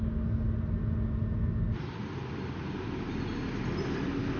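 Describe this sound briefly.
Road vehicle and traffic noise.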